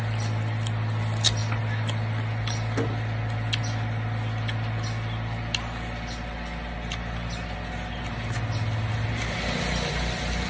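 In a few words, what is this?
chewing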